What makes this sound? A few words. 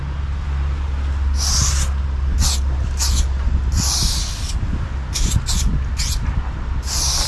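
spray paint can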